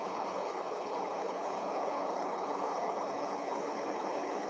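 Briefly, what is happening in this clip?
Truck engines idling in stopped traffic, a steady noise without a break.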